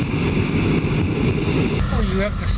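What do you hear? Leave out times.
Car cabin noise while driving: a steady low rumble of tyres and engine.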